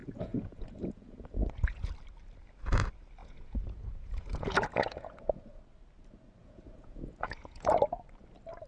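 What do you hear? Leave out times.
Muffled underwater sound heard through an action camera's housing: water gurgling and sloshing, with irregular clicks and knocks.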